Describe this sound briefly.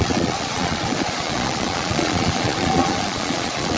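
Waterfall pouring into a pool close by: a steady, even rush of falling water.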